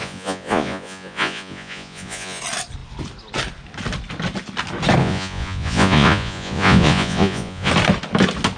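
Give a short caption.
Rescue tools working on a car body during a vehicle extrication: repeated metal knocks and clatter.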